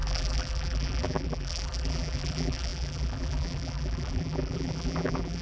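Wind buffeting the microphone over the steady low hum of an inflatable boat's engine running under way, with water rushing and splashing past the hull.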